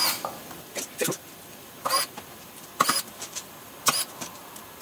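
Small screwdriver turning in the screws that fix the Wanderer ETA onto the OAG: about six short squeaky clicks, roughly one a second.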